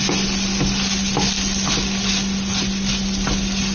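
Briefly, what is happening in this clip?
Wooden spoon stirring boiled groundnuts with tomato and onion in a nonstick frying pan: a soft sizzle with scattered clicks and knocks of the spoon against the pan, over a steady low hum.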